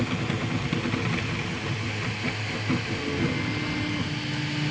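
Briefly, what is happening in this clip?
Prusa i3 3D printer's stepper motors whining as the print head moves, held tones that jump to a new pitch with each change of move.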